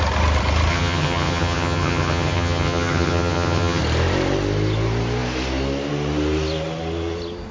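1999 Triumph Daytona T595's 955cc fuel-injected three-cylinder engine pulling away. About halfway through the engine note climbs steadily in pitch as the bike accelerates, then fades near the end as it rides off.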